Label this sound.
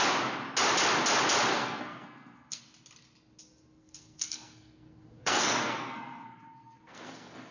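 pistol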